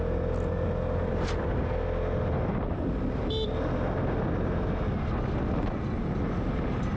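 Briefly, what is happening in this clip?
Vespa S125 scooter's single-cylinder four-stroke engine running steadily on the move, with road and wind noise on the action-camera microphone.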